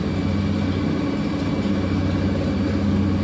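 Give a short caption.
Geared traction lift machine making a run: two sharp clunks.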